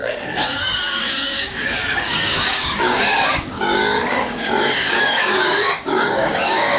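Young pigs squealing loudly as they crowd around a man handing out feed. Starting about half a second in, long squeals follow one another almost without a break.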